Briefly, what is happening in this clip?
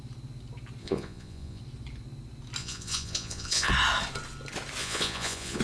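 Sipping from a ceramic mug.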